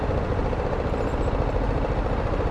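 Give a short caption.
Motorcycle engine running at low speed.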